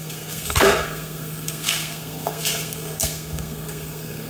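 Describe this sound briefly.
A knock and a few light clicks as a plastic mixing bowl is picked up and handled.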